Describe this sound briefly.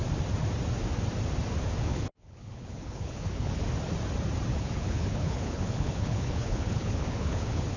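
Waterfalls pouring into a river pool: a steady rush of falling water.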